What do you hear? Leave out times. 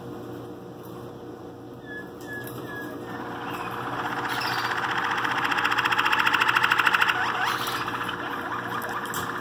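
Waterslager canary singing: a quick series of rising whistled notes.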